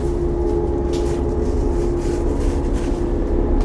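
Steady low rumble and hum inside a stationary diesel railcar, its engine idling.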